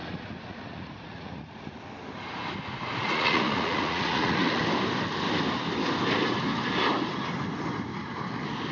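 Airplane engines passing close by, a loud noisy rumble that swells about one and a half seconds in, stays strong for several seconds, then eases off near the end.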